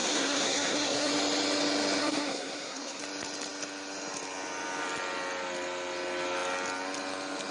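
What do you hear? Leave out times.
Vacuum cleaner running with a crevice tool on carpet. Its motor whine shifts up and down in pitch and loudness, with crunchy crackles as dry dirt and crumbs are sucked up.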